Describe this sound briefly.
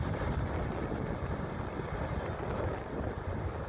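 Steady rumble of a C-17 Globemaster III's four Pratt & Whitney F117 turbofan engines on final approach with gear down, mixed with wind buffeting the microphone.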